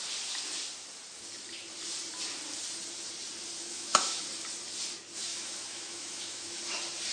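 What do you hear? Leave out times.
Metal ladle clinking against a stainless steel pot and a ceramic bowl while soup is ladled out: a few sharp clinks.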